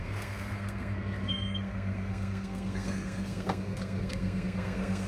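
Tractor's diesel engine just started and running at a steady idle, heard from inside the cab, with one short high beep about one and a half seconds in.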